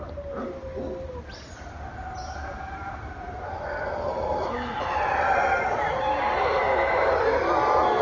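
A troop of mantled howler monkeys howling, a dense overlapping chorus that builds and grows louder from about halfway through.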